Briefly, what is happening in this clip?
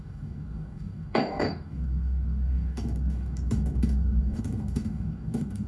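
Scattered light clicks and taps of small objects being handled.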